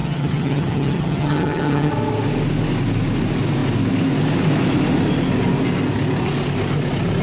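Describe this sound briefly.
Diesel locomotive hauling a long container freight train past at speed.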